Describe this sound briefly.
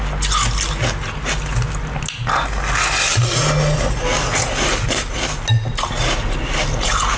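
Close-up mouth sounds of eating: biting and chewing into a crisp green lettuce-like food, with many small crackles.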